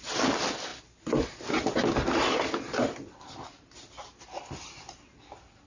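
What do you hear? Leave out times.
Cardboard boxes being handled: faint rustles.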